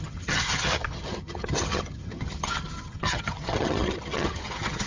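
Steel shovel blades chopping and scraping into dry, stony dirt, clods crunching as they are scooped: several strokes, the loudest about half a second in and just after three seconds.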